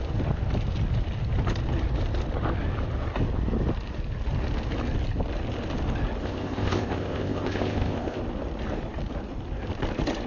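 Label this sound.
wind noise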